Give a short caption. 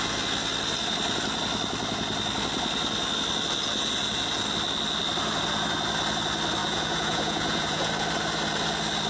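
Mini excavator's engine running steadily as the machine digs a trench, with a steady high whine over the engine note.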